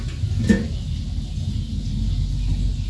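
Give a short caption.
Metal spoon clinking and scraping against a plastic bowl while stirring.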